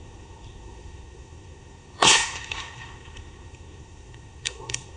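A single shot from a Glenfield Model 25 .22 bolt-action rifle: one sharp crack about two seconds in that dies away within half a second. Two short clicks follow near the end.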